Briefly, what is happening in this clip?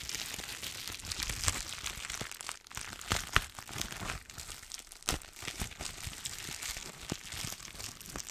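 Green plastic bubble wrap crinkled and rubbed between the fingers right at the microphone.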